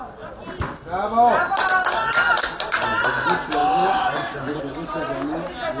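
Men's voices shouting and calling out at a football match, with a quick run of hand claps about two seconds in.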